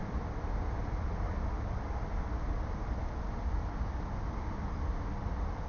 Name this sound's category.
Soundscapes > Nature